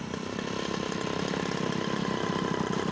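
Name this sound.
model airplane engine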